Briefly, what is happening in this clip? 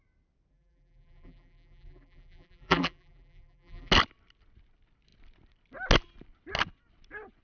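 Hunting dog barking close to the mic.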